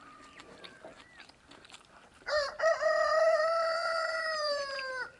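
Rooster crowing once, about two and a half seconds in: a couple of short wavering notes, then one long held call that sags slightly and cuts off. Before it there are only a few faint clicks.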